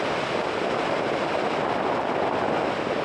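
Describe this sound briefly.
Steady outdoor rushing noise that swells and eases.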